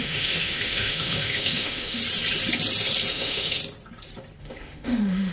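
Water running from a kitchen tap in a steady hiss, shut off suddenly about three and a half seconds in. A short vocal sound follows near the end.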